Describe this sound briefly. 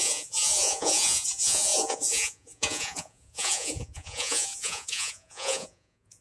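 A spoon stirring and scraping through a wet yogurt masala in a cooking pot, in irregular strokes.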